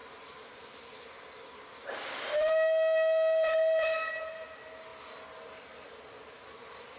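Steam whistle of Southern Railway Rebuilt Battle of Britain Bulleid Pacific No. 34053 blown once: a rush of steam about two seconds in, then a single steady whistle tone for under two seconds that dies away. A steady hiss of steam runs underneath.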